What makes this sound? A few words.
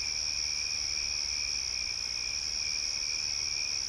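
whine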